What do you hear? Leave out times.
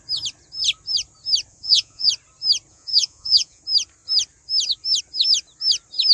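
Baby chick peeping.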